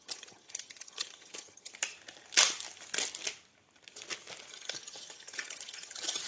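Clear plastic zip bag crinkling and rustling in the hands as a rolled diamond painting canvas is pulled out of it: irregular crackles, the loudest about two and a half seconds in.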